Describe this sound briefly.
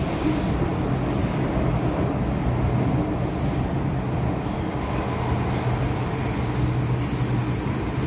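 Cabin noise of an MTR M-Train electric multiple unit running.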